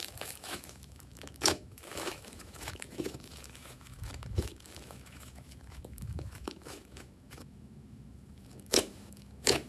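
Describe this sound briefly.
Hands squeezing and pressing glossy slime, making a run of irregular sharp pops and clicks.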